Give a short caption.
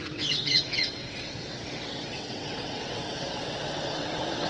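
A vehicle passing by.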